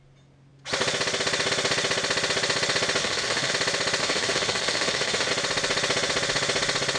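HK416 airsoft electric rifle firing a long, fast string of shots as a rapid, even rattle. It starts about half a second in and stops abruptly near the end.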